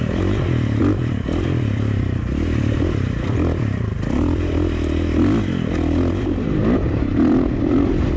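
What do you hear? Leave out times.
KTM 450 XC dirt bike's single-cylinder four-stroke engine running under way on a dirt trail, its note shifting several times with throttle and gear changes.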